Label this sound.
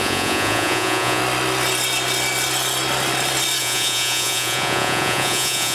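stump grinder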